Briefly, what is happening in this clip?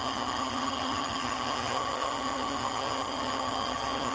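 Electric motors and propellers of a small camera drone running steadily, a constant whine made of several held tones over a whirring hiss, picked up by the camera mounted on the craft.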